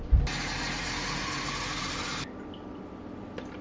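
Water streaming into a glass jar from a refrigerator's water dispenser: a steady hiss that starts about half a second in and cuts off suddenly about two seconds later. A footstep thuds at the very start.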